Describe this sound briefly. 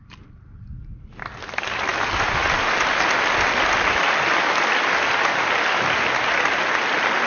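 Applause, many hands clapping in a dense patter.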